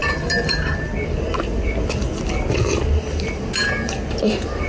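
Metal spoon clinking against a ceramic mug as it is stirred and scooped: a few sharp clinks with a short ring, the clearest right at the start and at about three and three-quarter seconds.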